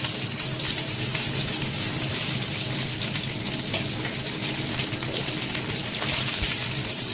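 Chopped red onion sizzling steadily in hot oil in a non-stick frying pan, just added and frying toward brown.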